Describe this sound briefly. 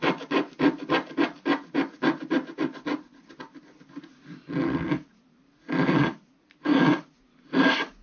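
Pointed wooden stylus scratching the black coating off scratch-art paper in short rasping strokes. A brief scrape, a pause.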